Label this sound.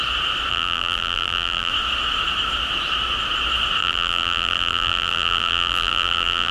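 frog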